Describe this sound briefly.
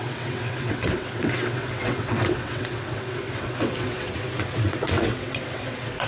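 Hand tool scraping and prying at a coconut shell, working the meat loose: scattered scrapes and knocks.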